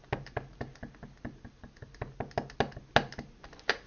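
Clear acrylic stamp block dabbed again and again onto a black ink pad to ink the stamp: a run of quick, light clicking taps, several a second, with two louder knocks near the end.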